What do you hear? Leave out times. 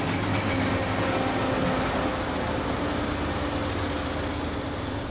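Plasser & Theurer heavy track-maintenance machine and a rail-grinding unit on a MAN road-rail truck passing close at low speed.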